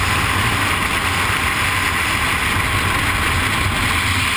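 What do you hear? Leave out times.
Steady rush of freefall wind blasting over a helmet-mounted camera's microphone during a skydive.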